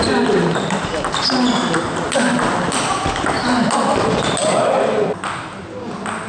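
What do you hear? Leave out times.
Table tennis rally.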